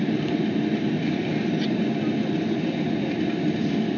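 Steady low rumbling hum of machine noise, like a fan or appliance running, with a couple of faint ticks.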